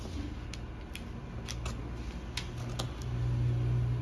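Scissors cutting through pattern paper: a series of separate sharp snips of the blades. A low hum runs underneath and swells about three seconds in.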